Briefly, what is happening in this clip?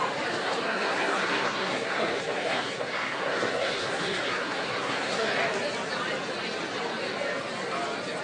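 Many people talking at once in a congregation, a steady murmur of overlapping conversation in a large hall.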